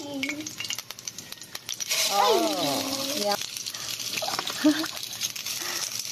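Pork tocino dropping into hot oil in a nonstick frying pan and starting to sizzle, the steady hiss setting in about two seconds in. Early on the plastic packet crinkles as it is squeezed, and a fork clicks against the pan as the meat is spread.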